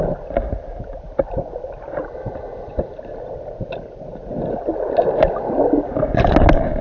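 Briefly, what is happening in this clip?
Muffled underwater sound picked up by a camera in a waterproof housing: water surge and gurgling, scattered with small clicks and knocks.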